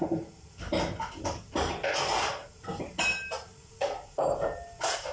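Kitchen crockery and pans clattering: irregular knocks and clinks as dishes are handled and set down, with a short ringing clink a little past the middle.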